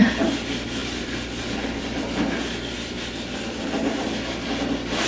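Hand rubbing on the wooden bed of a wagon: a steady scratchy rubbing, as in light hand sanding to help the wood take stain, with one short louder rush of noise near the end.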